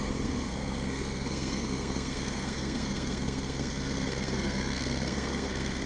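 Steady low engine drone that does not change in pitch: a helicopter running on the ground with its rotor turning, which the onlooker takes for a routine maintenance run-up, mixed with a motorcycle idling close by.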